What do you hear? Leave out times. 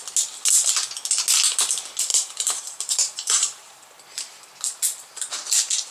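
Adhesive tape and the small plastic connector of a laptop LCD display cable being handled and worked loose by hand: a light, irregular scatter of small clicks and crackles.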